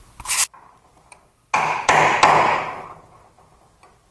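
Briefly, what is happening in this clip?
Hammer striking a pin punch to drive a steel door hinge pin out.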